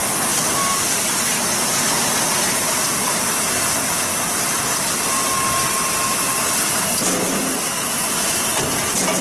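Potato processing machinery running: a steady mechanical whir and hiss from the belt conveyor's geared motor and the line around it, with a few knocks near the end.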